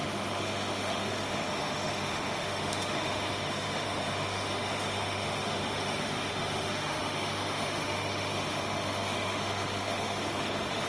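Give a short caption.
Steady mechanical hum: a constant low drone with a few held tones above it and an even hiss.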